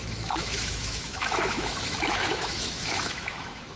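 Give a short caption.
Shallow stream water splashing and sloshing as a person wades and works with his hands in it.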